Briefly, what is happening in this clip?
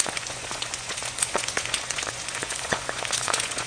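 Egg frying in a frying pan: steady sizzling with many small pops and crackles.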